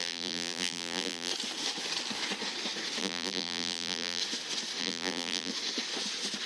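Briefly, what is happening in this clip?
Skate wheels rolling fast over concrete pavement: a steady, loud rolling rattle with many sharp clicks and knocks throughout.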